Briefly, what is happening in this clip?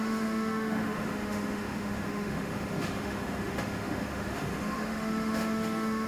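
Rear-loader garbage compactor truck's diesel engine idling.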